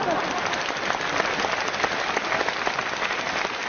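Large audience applauding steadily, with a few cheers fading out at the start.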